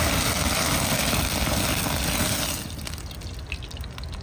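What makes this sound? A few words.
water pouring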